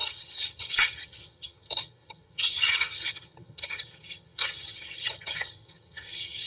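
Paper pages of a handmade junk journal rustling and flapping as they are turned and handled by hand, in a series of short bursts with a few sharp clicks.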